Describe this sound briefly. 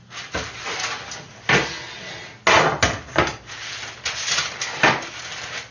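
A frying pan being lifted and moved on the stovetop and a tray shifted about: a run of scrapes, knocks and clanks.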